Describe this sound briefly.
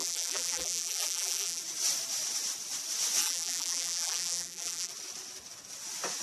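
Plastic packaging rustling and crinkling as items are handled and dug out of a box, in two long spells.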